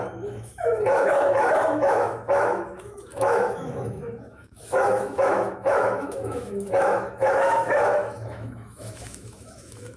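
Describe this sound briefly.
Dogs barking in a shelter kennel.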